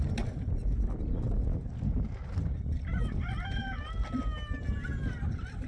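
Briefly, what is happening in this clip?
Rooster crowing.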